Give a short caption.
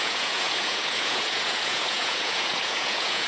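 Small waterfall spilling in thin cascades over mossy rock.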